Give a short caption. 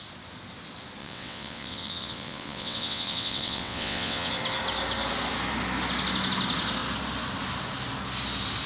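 Small birds singing outdoors.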